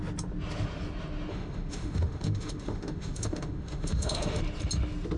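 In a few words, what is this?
fabric handling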